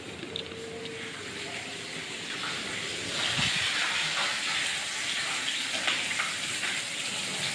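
Kitchen tap running into a sink, water splashing over a bunch of leafy greens being rinsed by hand; the steady rush of water grows louder about three and a half seconds in.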